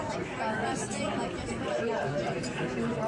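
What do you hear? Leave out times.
Chatter of many diners talking at once in a restaurant dining room, with a few light clicks.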